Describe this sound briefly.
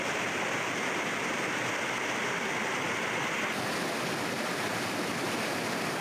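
Shallow rocky river rushing over boulders and stones: a loud, steady rush of water.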